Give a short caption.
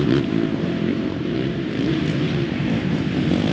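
Off-road dirt bike engines racing on a trail, revving up and down repeatedly as bikes pass.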